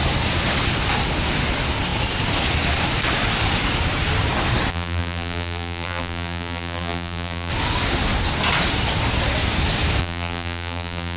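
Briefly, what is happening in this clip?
Several small electric RC racing cars lapping a carpet track, their motors whining in a high pitch that rises and falls as they accelerate and brake.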